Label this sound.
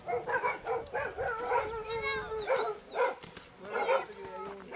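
dog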